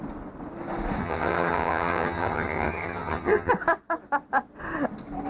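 Plastic sled sliding over snow with a steady scraping hiss, then a child's voice in quick runs of short high-pitched sounds, twice.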